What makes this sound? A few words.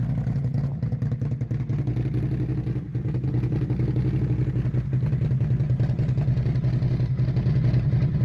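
ATV engine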